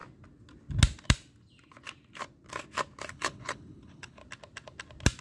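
Sharp plastic clicks and knocks from a black plastic toy gun being picked up and handled. A run of irregular clicks, with two louder knocks about a second in and a quick cluster near the end.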